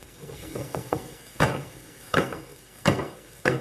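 Spatula scraping and knocking against a frying pan as tomatoes, onions and curry leaves are stirred over the heat, with the oil sizzling underneath. A few light knocks, then four sharp strikes about two-thirds of a second apart through the second half.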